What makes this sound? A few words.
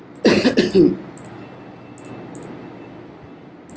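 cough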